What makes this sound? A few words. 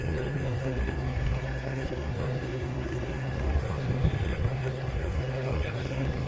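electric motor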